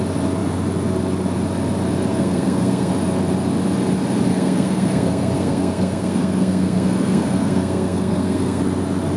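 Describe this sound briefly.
Steady drone of a light propeller aircraft's engine and propeller, heard from inside the cabin in flight. The pitch holds even throughout.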